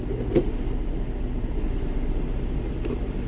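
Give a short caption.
Steady low hum and hiss of room tone.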